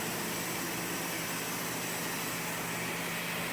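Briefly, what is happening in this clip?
Steady machinery din of an injection-molding plant: a constant low hum under an even hiss, with a faint high whine.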